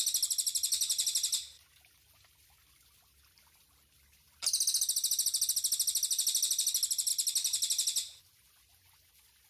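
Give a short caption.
Green katydid (belalang kecek) stridulating in high-pitched, finely pulsed buzzing trills.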